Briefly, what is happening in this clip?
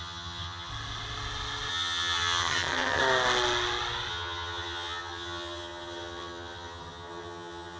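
The electric motor and propeller of an FMS 1400mm P-40B Warhawk radio-controlled model plane, whining as it flies.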